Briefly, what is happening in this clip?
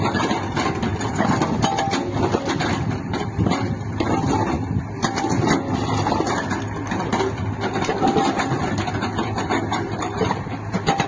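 SSI SB43 hydraulic breaker on a Hyundai R-80 excavator hammering rock: a rapid, continuous run of chisel blows over the excavator's diesel engine running under load.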